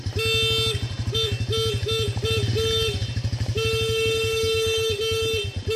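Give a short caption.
Motorcycle horn honked over and over, in long blasts and quick strings of short beeps, over the steady running of the motorcycle's engine.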